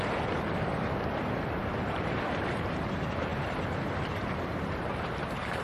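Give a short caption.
Wind buffeting the microphone over choppy sea water washing, a steady rushing noise that swells in gusts now and then.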